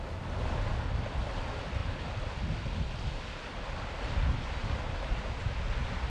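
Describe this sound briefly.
Wind buffeting the microphone in uneven gusts, over a steady rushing hiss.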